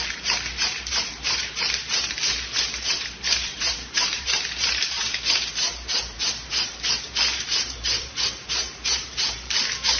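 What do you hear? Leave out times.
Sandpaper being rubbed over a small metal blower housing and its filled spout, wet.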